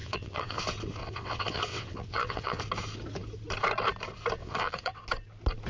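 Close handling noise: rustling, scraping and several sharp knocks as a camera is moved and set down low, with a dull thump about five seconds in. A steady low hum runs underneath.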